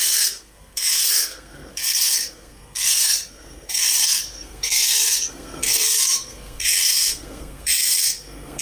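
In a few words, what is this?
wire brush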